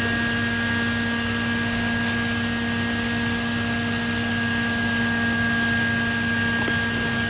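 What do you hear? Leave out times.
Steady electrical hum made of several constant tones.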